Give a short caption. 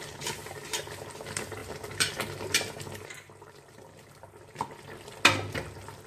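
Metal spoon stirring and scraping through a meat sauce in a stainless steel pot, clinking against the pot's sides in a run of sharp ticks.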